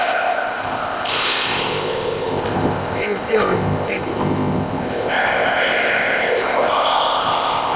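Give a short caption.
Basketball game: a ball bouncing on a hard court, mixed with players' and onlookers' shouts and chatter.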